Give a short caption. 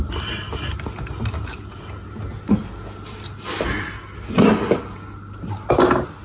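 Injector-sleeve rolling tool being turned by hand in a cast-iron cylinder head.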